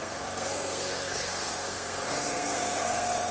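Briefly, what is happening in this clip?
AeroPro A610 low-volume, low-pressure spray gun hissing steadily as it sprays a first coat of clear, its air set to 30 PSI. The hiss swells and eases slightly with each pass.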